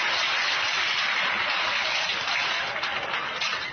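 Large crowd applauding a speaker, dense clapping that begins to thin out near the end.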